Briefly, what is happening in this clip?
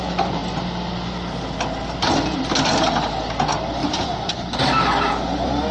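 Doosan DX140 wheeled excavator's diesel engine running steadily under load as the bucket scrapes and levels soil.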